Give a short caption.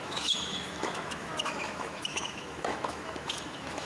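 Tennis rally on a hard court.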